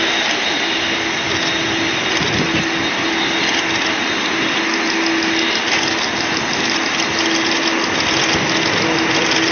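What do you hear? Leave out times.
Turkish Airlines Airbus A330 jet engines running as the airliner taxis and lines up on the runway.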